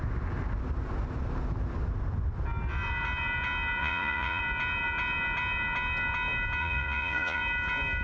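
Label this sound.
crossing bell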